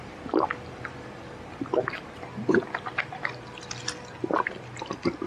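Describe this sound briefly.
Close-miked drinking and mouth sounds: scattered gulps, lip smacks and small clicks as he drinks from a plastic shaker bottle and sets it down.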